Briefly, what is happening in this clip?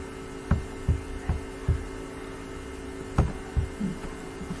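Steady electrical hum in the recording, with a dozen or more soft knocks and clicks at uneven intervals.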